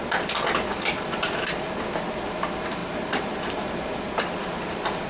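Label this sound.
packaging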